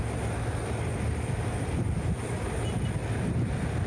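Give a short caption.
Steady, loud low rumble with a hiss above it, unbroken and without a clear rhythm or pitch: outdoor background noise on a phone microphone.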